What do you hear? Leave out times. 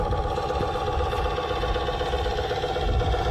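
RC Mack Titan heavy-haul truck (a rebuilt Tamiya Knight Hauler) driving under a heavy load, its engine sound running steadily with a fine, even knocking pulse.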